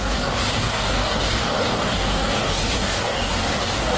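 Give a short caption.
Handheld butane blowtorch burning with a steady rushing hiss.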